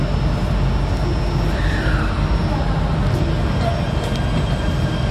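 Steady rumble and hum inside a Jakarta MRT carriage, with faint high-pitched tones joining in the second half.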